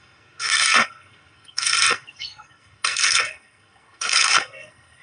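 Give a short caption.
Stick arc welding on a steel gate frame, done in short stitches.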